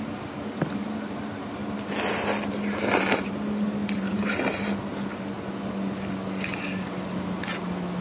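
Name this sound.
cutlery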